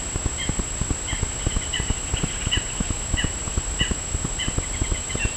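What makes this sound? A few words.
bird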